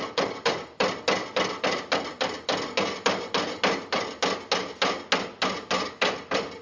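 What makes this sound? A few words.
hammer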